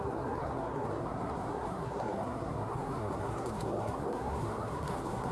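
Hoofbeats of a pair of carriage horses trotting on a sand arena, pulling a driving carriage.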